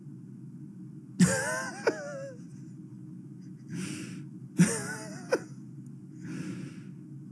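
A man laughing under his breath: two short voiced chuckles and a couple of breathy exhales, with a couple of sharp clicks, over a steady low hum.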